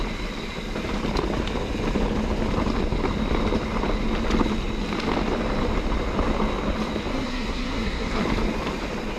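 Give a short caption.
YT Capra mountain bike riding over a rocky dirt single track: a constant rattle of chain and frame over stones, tyres rolling on gravel, and wind on the microphone.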